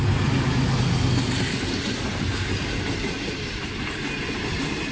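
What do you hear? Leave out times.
Pakistan Railways GEU-20 diesel-electric locomotive approaching at speed.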